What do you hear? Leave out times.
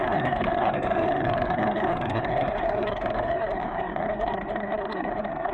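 Cagiva Elefant 600 motorcycle engine running steadily while riding, heard from a camera mounted on the bike, with a continuous rush of wind and road noise over it.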